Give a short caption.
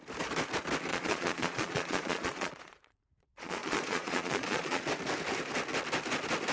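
Jug of rocks shaken hard.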